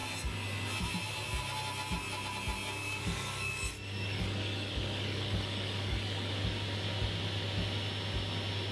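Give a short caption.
Table saw running and cutting thin laminate boards fed on its sliding table: a steady motor hum under the rasping hiss of the blade through the board.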